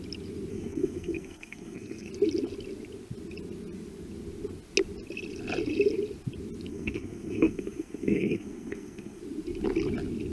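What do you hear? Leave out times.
Muffled underwater sound heard through a camera's waterproof housing: water sloshing and gurgling, with a few scattered sharp clicks.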